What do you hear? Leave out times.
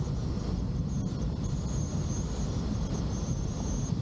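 Steady rumble of wind and road noise from a moving vehicle, with a faint high whine that comes and goes.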